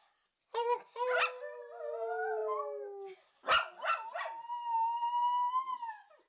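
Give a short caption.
Miniature schnauzers howling, set off by a fire engine's siren: four long drawn-out howls, each falling slightly in pitch.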